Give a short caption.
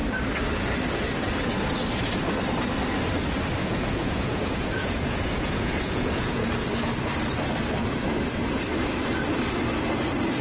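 Freight train cars rolling past close by: a steady, loud noise of steel wheels running on the rails, with the cars' trucks clacking over the track.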